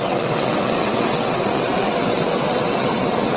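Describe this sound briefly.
Zoomlion crawler combine harvester running steadily as it cuts and threshes rice: a dense, even mechanical drone with a faint steady whine.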